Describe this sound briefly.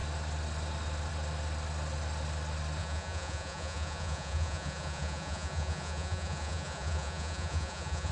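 8mm film projector running steadily: a constant motor hum with a whirring mechanical hiss that does not change.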